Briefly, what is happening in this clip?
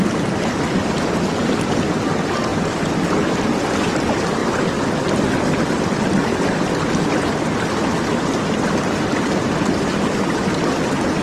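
Small rocky stream rushing steadily over rocks and small cascades.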